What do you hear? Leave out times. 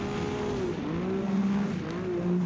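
Turbocharged Arctic Cat King Cat snowmobile engine working through deep powder. It revs up quickly and settles into a steady drone.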